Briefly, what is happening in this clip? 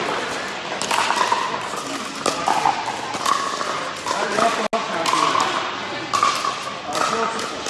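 Pickleball paddles striking a hard plastic ball, sharp pops at irregular intervals through rallies, ringing in a large indoor hall, over indistinct voices.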